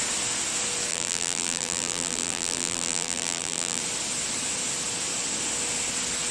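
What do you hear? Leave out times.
Maize cleaning, peeling and grits milling machinery running: a steady mechanical whirr with a constant hum.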